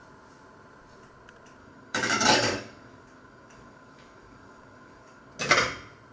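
Two short clatters of ceramic plates, about one and a half seconds in and again about five and a half seconds in. The second is a plate set down on top of another plate.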